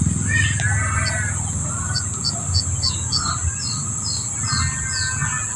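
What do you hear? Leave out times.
Birds chirping in an open field.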